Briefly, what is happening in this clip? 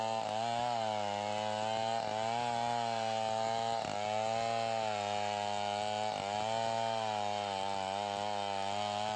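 Two-stroke chainsaw ripping a tangkil (melinjo) log lengthwise, running under load with its engine pitch rising and falling as the bar works through the cut.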